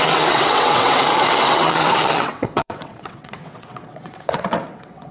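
Electric food processor running, blending a roasted red pepper and peanut dip, then switched off sharply about two seconds in; a few light clicks and knocks follow.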